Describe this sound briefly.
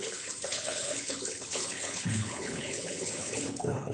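Bathroom tap running into a sink, with splashing as the face is rinsed after a shave.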